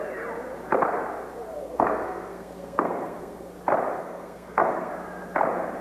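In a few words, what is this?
step dancing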